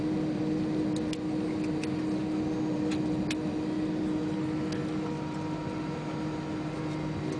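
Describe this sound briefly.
Steady droning hum inside the cabin of a parked Airbus A320, made of several steady tones over a noisy rush.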